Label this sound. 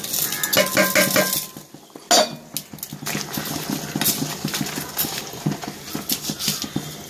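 rice pouring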